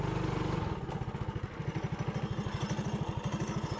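Trailmaster Hurricane 200X mini bike's single-cylinder four-stroke engine running on the throttle, then dropping to idle about half a second in as the bike rolls to a stop, its separate firing beats audible at the slower speed.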